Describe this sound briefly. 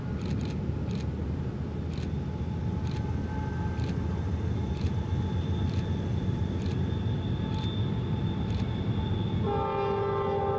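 Freight train rumbling across a steel truss railroad bridge.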